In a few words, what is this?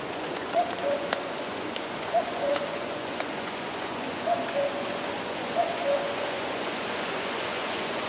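cuckoo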